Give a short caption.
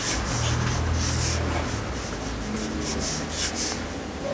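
Pencil drawing on paper: a run of quick, short, faint scratching strokes at an uneven pace as a figure is sketched.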